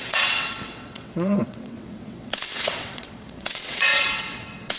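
Four suppressed shots from a .22 LR GSG 1911 pistol with a Thompson Machine ISIS-22 suppressor, each a short sharp report. The last three come close together. A fraction of a second after a shot, a steel target rings and slowly dies away.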